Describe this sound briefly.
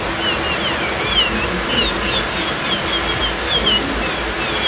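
Electric nail drill running with a steady hum as it grinds down a little toenail.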